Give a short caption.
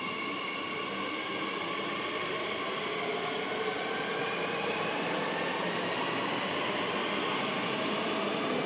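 Madrid Metro 8000-series electric train pulling out along the platform: its traction motors' whine rises steadily in pitch as it accelerates, and the running noise grows louder.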